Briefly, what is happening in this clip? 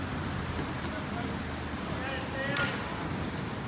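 Steady outdoor rumble with faint, distant voices of canoe polo players calling out on the water, and a few short sharp knocks.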